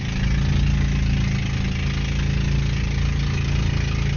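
Boat engine running steadily, its low, even drone under a constant hiss of wind and water.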